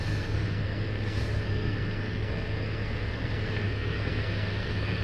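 Steady low hum of the Suzuki Grand Vitara's V6 engine idling, heard from inside the cabin.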